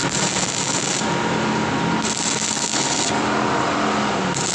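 Stick welding arc on thin square steel tube, crackling in three bursts of about a second each with short pauses between, as the electrode is struck and broken off in turn to lay the weld in stitches on the thin wall. A steady low hum lies under it.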